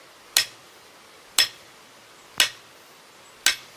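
Four sharp strikes about a second apart, a hatchet's steel poll driving a hickory handle into a maul head. The strikes sound solid, the sign that the head is seated hard against the shoulder carved on the handle.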